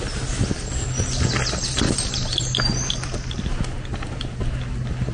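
Soft, irregular footsteps of a walker and a trotting dog on a wet, muddy forest track, the firmest step a little over two seconds in.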